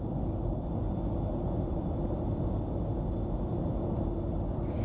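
Steady low roar of engine and airflow noise inside a Boeing 737 passenger cabin, with a faint steady high whine over it. A brief hiss comes near the end.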